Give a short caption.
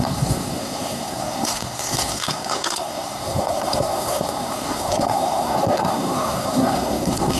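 Grass clippings tipped from a plastic bin onto a compost pile.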